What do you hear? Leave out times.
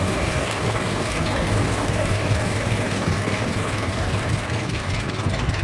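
1926 Ford Model T's four-cylinder flathead engine idling steadily, with a fast, even run of firing pulses.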